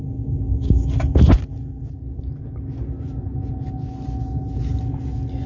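Two short knocks, a light one just before a second in and a louder one about half a second later, over a steady low hum.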